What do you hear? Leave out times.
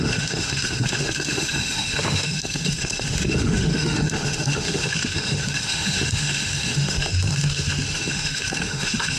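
Underwater sound of a scuba diver breathing through a regulator.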